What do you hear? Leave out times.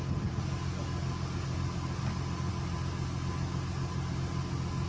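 A fishing boat's engine running steadily, a constant low hum.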